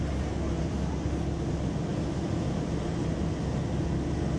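Steady drone of a passenger hovercraft's engines, lift fans and propellers under way, heard from inside the cabin, with an even rushing hiss over it.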